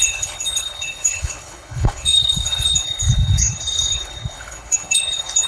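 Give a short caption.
Outdoor ambience of repeated high-pitched chirping that keeps stopping and starting.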